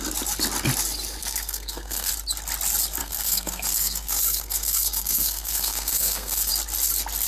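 Hand-cranked rotary egg beater whisking a thin milky soup in a saucepan: the beaters whir and churn the liquid in quick repeated pulses, with small clicks of the mechanism.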